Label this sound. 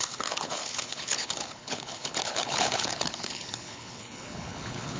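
paper wrapper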